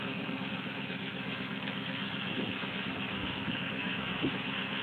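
Engine idling steadily, with two short knocks about two and a half and four and a half seconds in.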